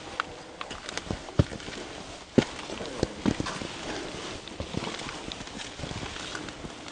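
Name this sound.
footsteps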